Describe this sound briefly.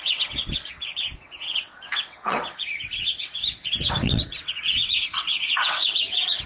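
A group of ducklings peeping continuously in rapid, high chirps.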